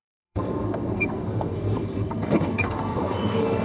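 Silence for the first half second, then the steady low road and engine noise heard inside a moving car's cabin, with a few faint ticks.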